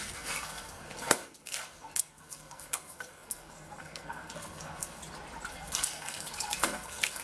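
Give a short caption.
Water splashing and dripping, broken by many small knocks and clinks and a few louder clatters, as a parrot plays in its water bowl and tips it over.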